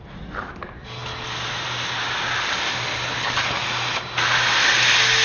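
Shop vacuum switched on about half a second in and then running steadily, its wand held at the concrete floor to suck up drilling dust around the lift's anchor holes. The suction noise dips briefly partway through.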